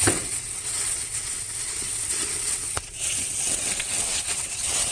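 Thin plastic grocery bag crinkling and rustling as fruit inside it is handled, with a few sharp clicks, over a steady hiss.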